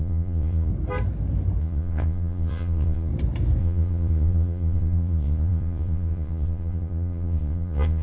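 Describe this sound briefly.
Road traffic with several short horn toots from passing vehicles over a steady low rumble.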